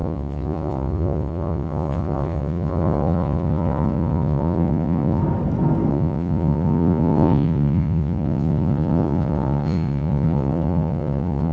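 Airbus A319-100 jet airliner passing high overhead: a steady low engine rumble that swells gradually, loudest about seven or eight seconds in, with a faint whine that slides slightly down in pitch.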